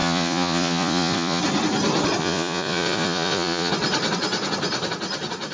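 Rail King battery-powered toy steam train running along its plastic track: a rapid, regular clattering pulse about five times a second, growing fainter near the end as the train passes by.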